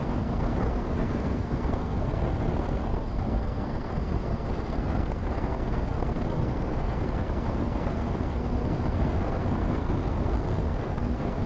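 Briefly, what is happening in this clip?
Motorcycle riding along with its engine running steadily under heavy wind rush on the microphone.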